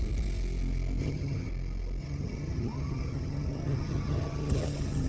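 Live rock band, loud: distorted electric guitars and bass holding low notes, with a couple of short sliding tones above them in the middle.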